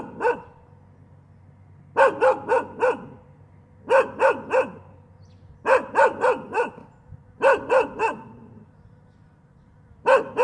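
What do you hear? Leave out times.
A dog barking over and over, in quick runs of two to four barks with short pauses between.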